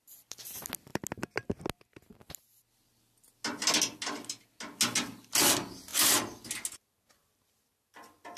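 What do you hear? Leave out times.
Metal and plastic parts of a washing machine cabinet being handled and pulled apart: clattering knocks and scrapes of the sheet-metal panel and steel top brace.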